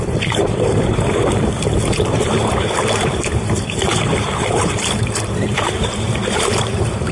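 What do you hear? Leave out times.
Wind rumbling on the microphone over choppy water around a sea kayak.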